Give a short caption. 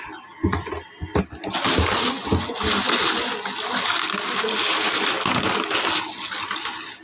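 Clear plastic bag crinkling and rustling as it is pulled off a small plastic desk fan, in two loud spells with quieter handling between.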